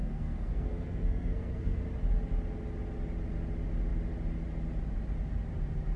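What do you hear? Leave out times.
Chevy Traverse's 3.6-litre V6 held at a fast idle around 1,500 RPM, with occasional pops and hesitations from a misfire on cylinder 4, which the owner suspects is a worn spark plug.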